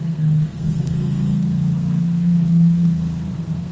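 A steady low hum that swells to its loudest a little past the middle, with faint light ticks from metal knitting needles working yarn.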